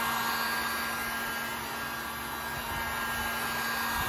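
Master electric heat gun running steadily, its fan giving a constant blowing hiss with a low motor hum. A single short knock sounds near the end.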